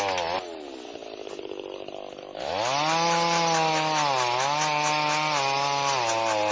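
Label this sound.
chainsaw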